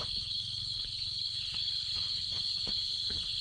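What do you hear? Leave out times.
Crickets trilling in a steady high-pitched chorus, with a few scattered knocks of a metal ladle against a wok as it is stirred.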